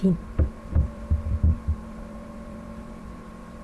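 Steady electrical hum with a few dull, low thumps in the first two seconds.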